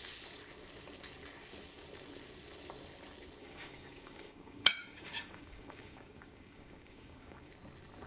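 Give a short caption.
Kitchen cooking sounds: dishes and utensils clinking and knocking.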